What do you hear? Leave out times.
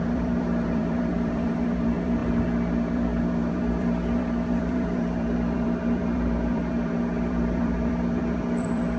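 Steady low hum over a faint hiss: the room tone of the hall.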